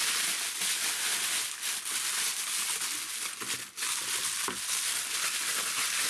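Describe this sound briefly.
Plastic bubble wrap being handled and pulled apart, with continuous crinkling and rustling and sharp crackles here and there.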